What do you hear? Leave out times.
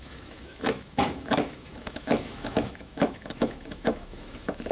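Irregular sharp metal clicks and scrapes as dried thread-locker is picked and scraped off bolt threads with a hand tool.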